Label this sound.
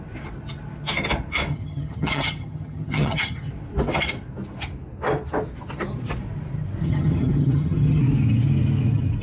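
hand tools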